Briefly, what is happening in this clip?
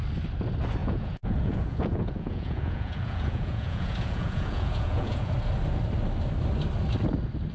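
1943 GE 80-ton diesel-electric switcher running under way, heard from its cab: a steady, loud engine and running rumble with wind buffeting the microphone.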